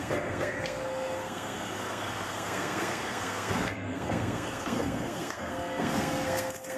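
Automatic double J hook making and welding machine for 10 mm wire running: a steady mechanical clatter with a few sharper knocks about three and a half seconds in and again near the end.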